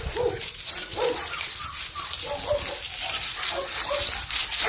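Dogs barking over and over in short, rapid calls.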